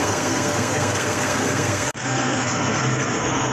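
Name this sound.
ice cream machine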